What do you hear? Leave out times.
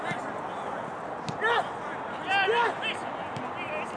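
Players shouting and calling out on an outdoor soccer pitch during open play.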